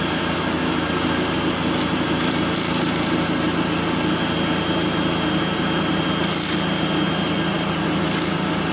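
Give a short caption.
Motor-driven disk of neodymium magnets spinning at speed beside an aluminium plate, a steady mechanical drone with a high whine.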